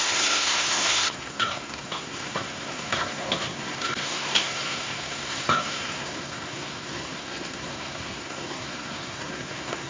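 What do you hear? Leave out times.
Garlic sizzling in hot oil in a wok.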